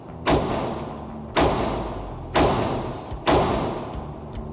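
Glock 43X 9mm pistol firing four shots about a second apart, each shot ringing out in the echo of an indoor range.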